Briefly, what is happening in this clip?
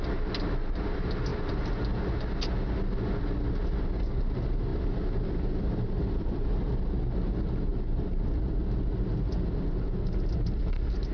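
Steady low rumble of a car's engine and tyres heard from inside the cabin while driving, with a few light clicks.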